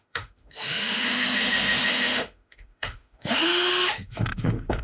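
Cordless drill driving screws into a wooden sign board: a steady run of almost two seconds, a pause, then a second run that rises in pitch and breaks up into several short bursts near the end.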